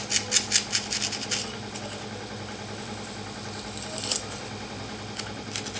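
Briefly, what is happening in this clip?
Hair crackling and scratching up close as fingers and a slender pointed pick loosen and part cornrowed hair.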